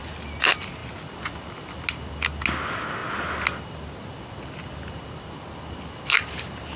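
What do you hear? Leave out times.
Small camp gear being handled: a series of sharp clicks and light knocks.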